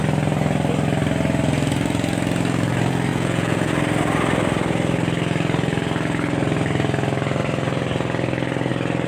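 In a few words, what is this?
frying oil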